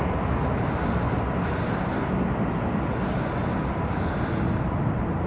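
Two taxiing F-35A Lightning II jets, their Pratt & Whitney F135 engines running at taxi power: a steady, even engine noise with a faint whine.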